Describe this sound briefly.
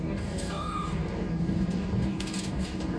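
Tram turnstile card reader beeping as a transit card is tapped on it.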